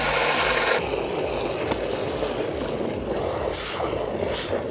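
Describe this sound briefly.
Garden hose spray nozzle spraying water into a plastic 5-gallon bucket, a steady hiss and splash as it fills with soapy water.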